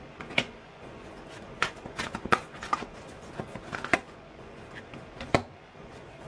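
Tarot and oracle cards being handled and laid down on a wooden table: irregular sharp card snaps and slaps, loudest at about a half, two and a half and five and a half seconds in.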